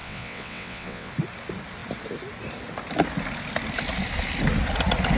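Mountain bikes setting off on a dirt trail: a few scattered clicks and crunches at first. Then, from about four seconds in, a rumble of tyres rolling over dirt and wind on the microphone builds up as the bikes get moving.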